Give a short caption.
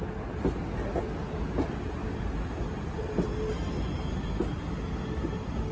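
South Western Railway electric multiple unit running slowly alongside the platform.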